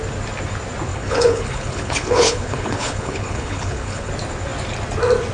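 Close-up mouth sounds of chewing a mouthful of fried rice, with four short wet smacks: two about one and a half seconds in and two near the end. A steady low hum runs underneath.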